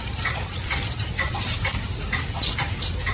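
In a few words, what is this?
wire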